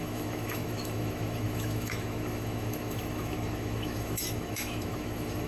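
A few light clicks of cutlery against a plate, four in all, the last two close together, over a steady low hum.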